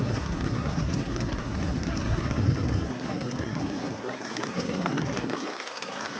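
Rain falling on a wet city street: a steady hiss of drops, with a low rumble underneath that drops away about two and a half seconds in.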